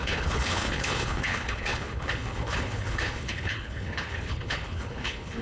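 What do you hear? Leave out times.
Shopping cart being pushed on a hard store floor.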